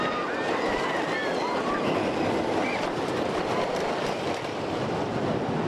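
Wooden roller coaster train, the Grand National racing coaster, running along its track: a steady loud rattle of wheels on the wooden track, with riders' voices calling out over it.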